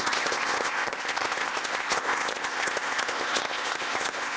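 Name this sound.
audience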